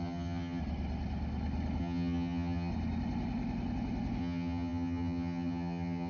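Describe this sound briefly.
Heavy diesel engines of a Caterpillar D11 bulldozer and a bogged excavator running under load as the dozer pulls the excavator out of the mud on straps.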